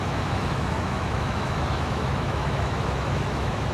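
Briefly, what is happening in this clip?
Road traffic passing on a multi-lane road: a steady mix of engine and tyre noise with a low rumble, no single vehicle standing out.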